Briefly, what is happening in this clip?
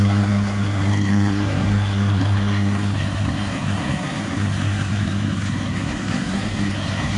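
Cub Cadet XT1 riding lawn mower engine running steadily.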